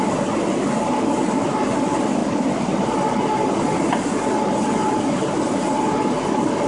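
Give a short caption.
Cab of a DB Class 143 electric locomotive running at speed: a steady rumble of wheels on rail with a steady whine from the locomotive and a few faint ticks.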